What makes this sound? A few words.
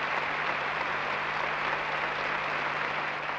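audience applause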